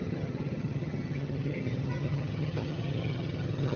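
A small engine running steadily close by, a low pulsing hum that grows stronger about one and a half seconds in.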